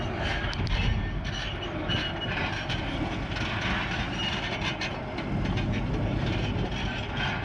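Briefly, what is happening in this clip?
Caterpillar D9H crawler dozer working hard, its diesel engine under load while the steel tracks clank and squeal over rock.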